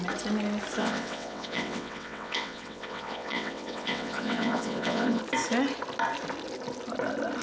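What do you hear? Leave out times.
Wooden spoon stirring a bubbling, steaming beef stew in an aluminium pot, with a steady bubbling hiss and sharp, irregular knocks of the spoon against the pot.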